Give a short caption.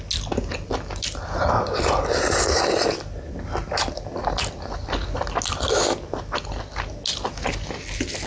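Close-miked chewing and biting of mutton biryani and chicken: a dense run of wet mouth clicks and smacks.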